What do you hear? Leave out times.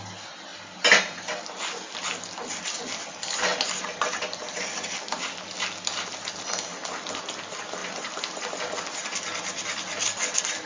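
Flat wooden spatula stirring and scraping thick Mysore pak batter of gram flour, sugar syrup and ghee around a steel pan, a quick, steady run of faint scrapes and clicks.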